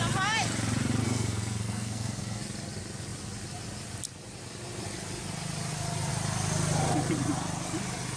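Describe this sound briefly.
People talking intermittently in the background over a steady low rumble of passing road traffic.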